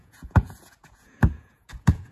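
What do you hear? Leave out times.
A basketball being dribbled on a wooden deck-board court.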